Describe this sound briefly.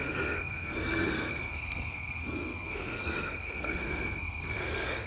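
Night insect chorus: a steady high-pitched trilling of insects that holds on without a break.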